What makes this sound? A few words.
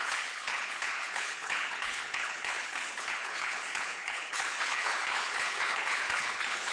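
applause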